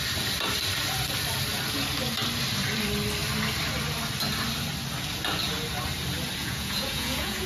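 Fish pieces sizzling in hot oil in a wok while a metal spatula stir-fries them, with several sharp clinks of the spatula against the wok.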